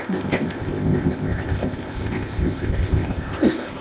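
Pool water lapping and sloshing softly around a swimmer floating on his back.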